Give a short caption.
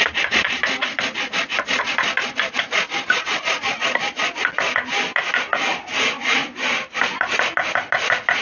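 Flat hand file rubbed quickly back and forth over carved wood, a dense run of scraping strokes.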